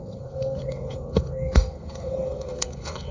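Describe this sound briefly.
A Quickhatch Quicklore fixed-blade knife is being batoned through a small stick.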